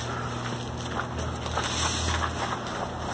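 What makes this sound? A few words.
engine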